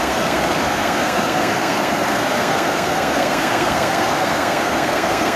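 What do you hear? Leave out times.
A stream running steadily, a constant rush of water.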